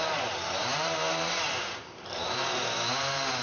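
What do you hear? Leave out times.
Chainsaw cutting into a wooden barn post.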